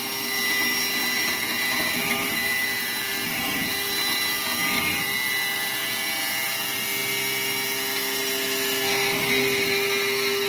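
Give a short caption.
Langmuir MR-1 CNC gantry mill cutting aluminum: the 8,000 RPM spindle drives an end mill through a full-width slot 0.040 in deep at 235 inches per minute, making a steady pitched cutting tone over a hiss of compressed air from the mist-coolant nozzle, which is run dry to blow the chips out.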